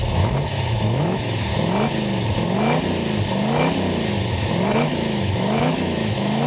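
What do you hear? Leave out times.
1966 Ford Mustang K-code's solid-lifter 289 High Performance V8 idling steadily through its exhaust, heard close behind the car.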